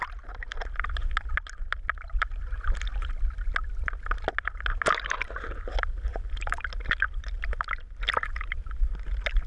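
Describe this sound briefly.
Lake water splashing and gurgling around a camera strapped to a swimming dog, with a steady low rumble from the water against the housing.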